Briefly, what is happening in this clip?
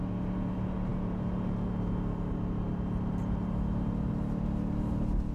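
2019 Ford Ranger's 2.3-litre turbocharged four-cylinder heard inside the cab at full throttle while pulling a heavy trailer uphill: a steady, unbroken engine drone at high revs, around 4,000 rpm. Part of the sound is the truck's sound enhancement played through the cabin speakers.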